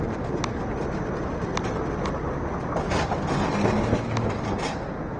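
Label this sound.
luggage trolley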